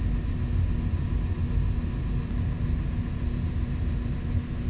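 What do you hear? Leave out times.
Steady low hum, even in level throughout, with a constant tone in it.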